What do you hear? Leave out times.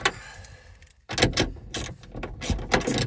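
Ratchet wrench with a 13 mm socket clicking rapidly as it backs out a loosened bolt on the tailgate lock.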